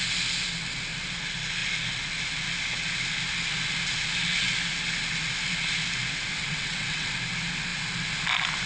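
High-pressure water jets of a touchless car wash spraying over a car, a steady hiss over a low hum, with a brief louder burst about eight and a half seconds in.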